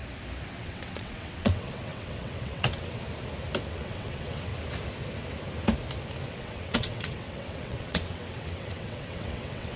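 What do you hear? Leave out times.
Scattered sharp knocks and clicks of wood being worked by hand, about nine at irregular intervals.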